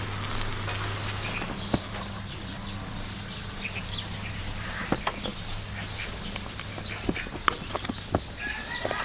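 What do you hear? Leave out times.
Chickens clucking, with a rooster crowing a few times, amid many quick high chirps and scattered clicks over a low steady hum.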